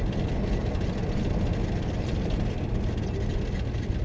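Cab interior of an old Chevrolet pickup with a 350 V8 driving at a steady speed on a rough country road: the engine's steady low drone mixed with tyre and road rumble, with no sudden changes.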